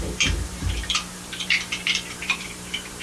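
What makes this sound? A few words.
toy bricks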